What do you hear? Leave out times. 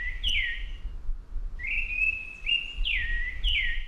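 A bird call: a four-note phrase of a held whistled note, a short note.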